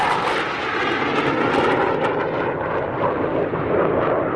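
Panavia Tornado GR4 jet with its twin RB199 turbofans passing low and flying away: the engine noise drops in pitch just after the pass, and its high hiss fades out a little over one and a half seconds in, leaving a steady lower rumble as the jet recedes.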